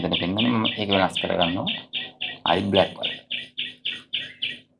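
A rapid run of short, high bird chirps, about four a second, under a person talking for the first two seconds. The chirping stops about five seconds in, and a voice says a word near the end.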